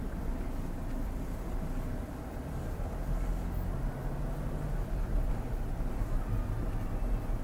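Toyota Fortuner GR-S on the move, heard from inside the cabin: its 2.8-litre 1GD-FTV turbo-diesel engine runs under tyre and road noise, a steady low rumble.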